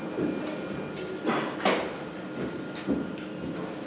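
Pub room background noise with two short hissing swishes, about one and a half and two seconds in.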